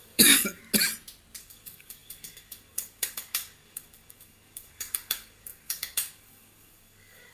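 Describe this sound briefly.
Road work outside.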